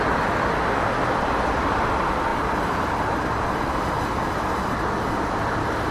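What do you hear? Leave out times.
City street traffic.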